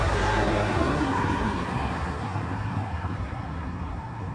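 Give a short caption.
Road traffic: a steady hum of cars.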